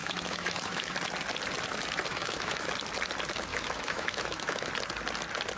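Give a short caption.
A large crowd applauding.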